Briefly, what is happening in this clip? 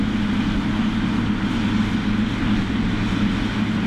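Heavy farm machinery running steadily at work in a maize harvest.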